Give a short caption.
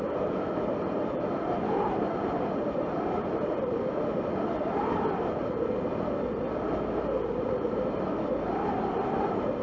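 Strong wind: a steady rushing with a faint howl that rises and falls.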